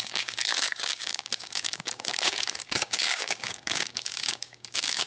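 A hockey card pack's wrapper being torn open and crinkled by hand: many quick crackles and rips one after another.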